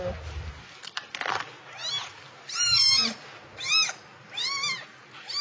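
Newborn kitten mewing: six short, high-pitched cries that rise and fall in pitch, about one a second, from about two seconds in. A brief scratchy noise comes just before them.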